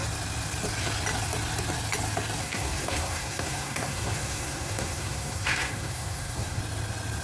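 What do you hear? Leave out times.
Beef with garlic and onion sizzling in a pot while a spatula stirs it, knocking and scraping against the pot at irregular intervals.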